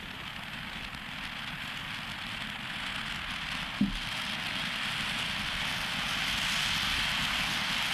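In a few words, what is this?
firework fountain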